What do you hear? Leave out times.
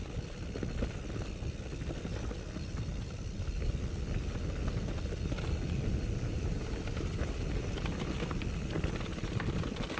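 Mountain bike riding down a gravel road: steady wind buffeting the camera microphone, with the tyres crunching on gravel and the bike rattling and clicking over the bumps.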